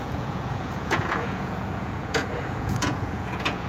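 Handling of a compressor run capacitor and pliers at an air-conditioner outdoor unit: a handful of sharp clicks and light knocks, about five, as the wire connectors on the old capacitor's terminals are gripped, over a steady background rumble.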